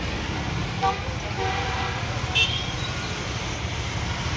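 Steady road traffic rumble, with a short vehicle horn toot about halfway through.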